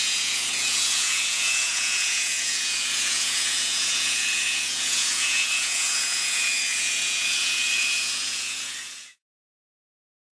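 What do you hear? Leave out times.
AC 320 W electric shearing clipper handpiece running as it cuts through alpaca fleece: a steady mechanical buzz with a high whine over a low hum.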